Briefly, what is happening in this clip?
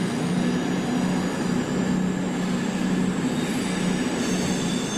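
CrossCountry Class 221 Super Voyager diesel multiple unit pulling away under power.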